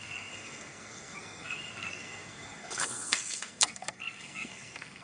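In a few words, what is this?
birds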